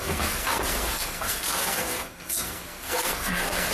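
Hand handling noises at a workbench: irregular soft rustles and light knocks, with one sharp click about two and a half seconds in.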